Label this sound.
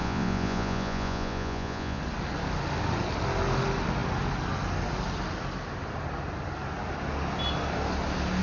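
vehicle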